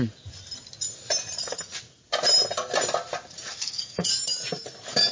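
Steel valvetrain parts of a Nissan A12 engine clinking and rattling as the rocker arm assembly is lifted off the cylinder head during a top overhaul. A cluster of sharp metallic clinks comes in the middle, and a few more come near the end.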